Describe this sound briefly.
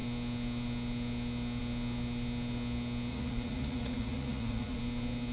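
Steady low electrical hum with faint hiss, the background noise of the voice-over recording.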